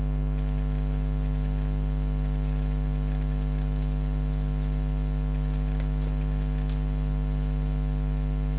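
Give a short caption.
Steady electrical mains hum throughout, with a few faint isolated clicks.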